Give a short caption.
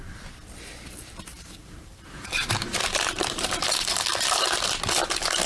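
A baseball card pack's wrapper being torn open and crinkled by gloved hands.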